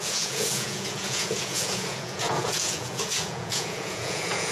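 A few light scattered knocks and clicks with faint rustling, as of someone moving about a small room.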